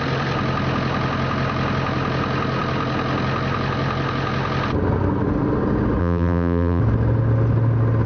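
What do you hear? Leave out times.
Ford 7.3 L Powerstroke turbo-diesel in a 1997 F-350 pickup idling steadily.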